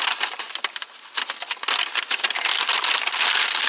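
Brown paper bag rustling and crinkling as it is handled and opened, in irregular crackles with a brief lull about a second in.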